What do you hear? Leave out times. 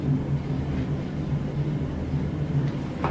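A steady low hum, with two brief sharp clicks.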